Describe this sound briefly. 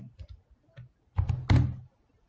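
Typing on a computer keyboard: irregular runs of keystrokes broken by short pauses.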